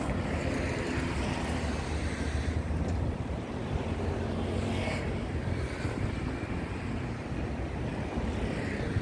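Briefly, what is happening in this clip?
Street traffic: motor vehicles passing steadily.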